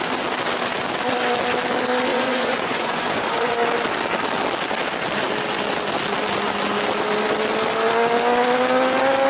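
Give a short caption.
JSB1000 superbike engine at race pace, heard from the bike itself over strong wind rush.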